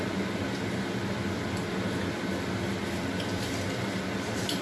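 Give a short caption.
A steady low hum and rumble fills the kitchen. Over it come a few faint scrapes of a silicone spatula stirring fried peanuts and anchovies in a wok.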